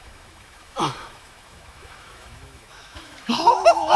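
Excited wordless vocal outbursts from men: a short falling cry about a second in, then a loud burst of yelling and whooping near the end.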